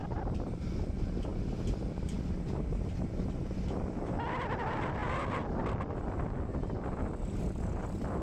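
Wind buffeting the microphone over the steady low rumble of a vehicle moving along the road. About four and a half seconds in there is a brief wavering, pitched sound.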